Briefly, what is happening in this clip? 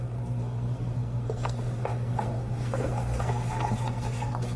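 Wooden spatula stirring a butter-and-flour roux in a saucepan, scraping the bottom and corners with irregular clicks and taps against the pan. A steady low hum runs underneath.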